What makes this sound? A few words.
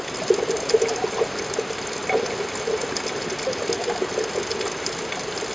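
water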